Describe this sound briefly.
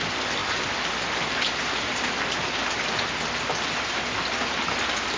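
Steady rain falling, a constant hiss with scattered drops ticking on nearby surfaces.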